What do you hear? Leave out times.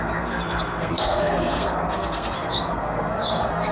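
Many small songbirds chirping and calling, short high notes coming thick and fast over a steady low background hum.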